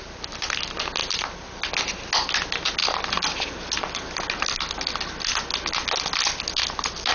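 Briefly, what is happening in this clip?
The crinkly wrapper of an old SkyBox basketball card pack being worked and torn open by hand.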